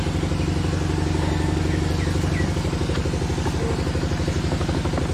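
An engine idling steadily with an even, fast pulse.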